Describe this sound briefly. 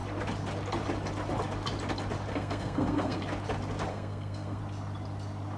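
AEG Lavamat Protex front-loading washing machine in its wash phase, the drum tumbling wet laundry: irregular soft clicks and patter of clothes and water over a steady low hum.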